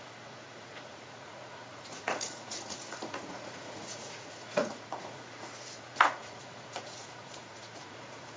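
Kittens playing on a tile floor: scattered light taps and scrabbling of paws and claws and a knocked-about corn cob, with a few sharper knocks about two and a half, five and six seconds in.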